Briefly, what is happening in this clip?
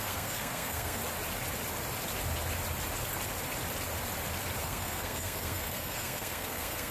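Steady rain falling, an even continuous hiss of drops that does not change.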